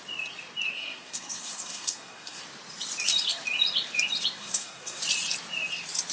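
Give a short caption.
A songbird chirping repeatedly in short, quick phrases of two or three notes. Light scratchy rustling comes from hands working soil and plants.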